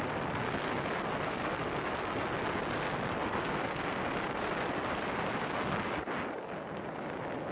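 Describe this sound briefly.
Steady rush of airflow over the camera microphone of a paraglider in flight.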